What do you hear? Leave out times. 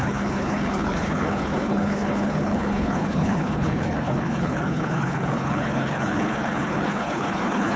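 John Deere 8220 tractor's six-cylinder diesel engine idling steadily.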